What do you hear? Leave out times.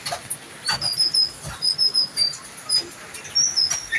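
White-rumped shamas calling faintly: a run of thin high notes.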